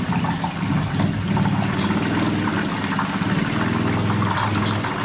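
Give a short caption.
Chopped garlic, washed in salt water, deep-frying in hot oil in a wok: a loud, steady bubbling sizzle full of fine crackles.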